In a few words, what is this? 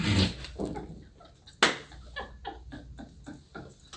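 laughter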